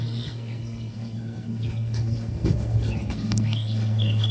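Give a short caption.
Small birds chirping and singing throughout, over a steady low hum that shifts pitch a few times.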